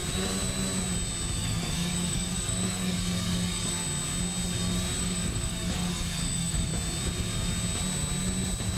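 X900 tricopter's electric motors and propellers running in low flight, heard from on board: a steady propeller hum with a high motor whine that wavers slightly in pitch as the throttle shifts, and a constant thin high tone above it.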